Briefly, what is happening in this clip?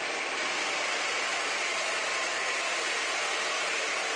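O-gauge model trains running on three-rail track: a steady rolling rush of metal wheels on the rails with motor hum.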